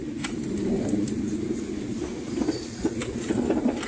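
Chevrolet car's engine and road noise from inside the cabin while driving slowly: a steady low rumble and hum, with a few faint clicks.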